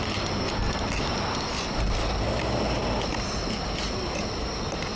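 A knife tapping and clicking on a wooden cutting board as a hairtail fish is cut into pieces: scattered short, sharp clicks over a steady low rumbling background noise.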